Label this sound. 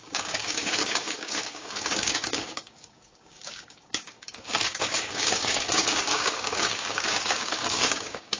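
boiling water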